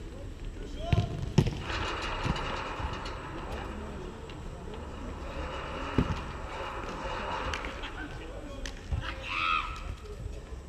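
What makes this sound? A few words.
volleyball game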